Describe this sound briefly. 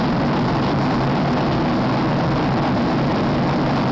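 Steady, loud roar of engines and rushing air inside a passenger airliner's cabin in flight.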